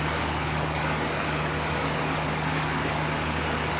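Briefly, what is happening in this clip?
Small petrol engine of a walk-behind power trowel running steadily, a low even drone.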